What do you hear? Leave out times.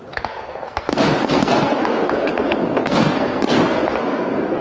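Professional aerial fireworks display.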